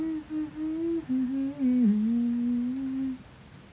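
A woman humming with closed lips: a short run of held notes that steps down in pitch about two seconds in and stops about three and a half seconds in.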